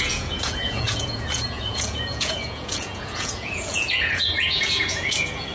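Small birds chirping in quick, high calls: a burst at the start and another about four seconds in, with scattered light clicks and taps in between.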